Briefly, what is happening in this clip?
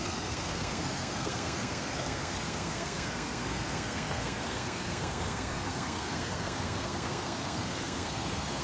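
Küp Waterfall's many thin cascades falling down a mossy cliff into a river pool, a steady rushing of splashing water.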